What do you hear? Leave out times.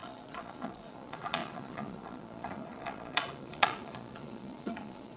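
Hand screwdriver driving screws into pre-drilled holes to fix a cabinet door hinge: irregular clicks and short squeaks of the screw and driver turning in the wood panel.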